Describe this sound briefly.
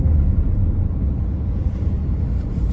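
Road noise inside a moving car's cabin: a steady low rumble of engine and tyres, with a few faint clicks.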